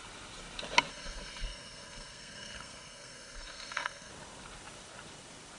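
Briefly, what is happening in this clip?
A few sharp clicks and knocks over a faint background.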